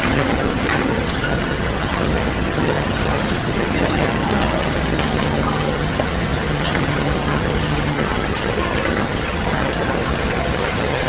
a walk through the passage between Copova and Nazorjeva ulica, hail and thunderstorm outside
(Sony PCM D50, DPA4060)
Ljubljana, Slovenia